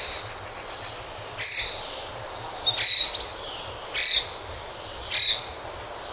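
Bird calling: a short, sharp, high call repeated four times, about once every 1.2 seconds, over a faint steady hiss.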